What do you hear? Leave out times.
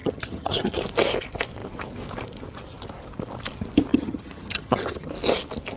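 A person biting and chewing braised ribs close to the microphone: many irregular short clicks and mouth noises of eating meat.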